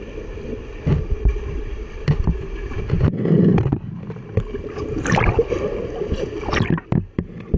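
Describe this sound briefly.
Underwater pool sound heard through a submerged camera: muffled churning water and bubbles with irregular thumps from swimmers' kicks and strokes, over a steady hum.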